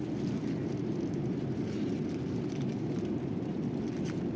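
Steady, deep cabin noise of a jet airliner in flight, with a few light crinkles and taps as foil-covered meal packaging is handled on the tray table.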